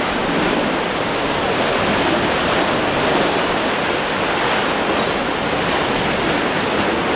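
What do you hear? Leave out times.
Steady rush of surf and wind.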